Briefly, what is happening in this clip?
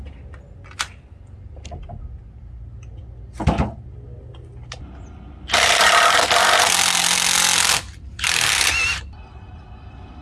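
Power drill boring into a log, run in two bursts.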